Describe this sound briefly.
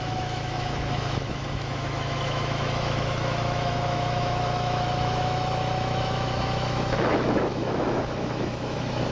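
Vehicle engine running while driving along a gravel dirt road: a steady low hum with a whine that drifts up and down in pitch.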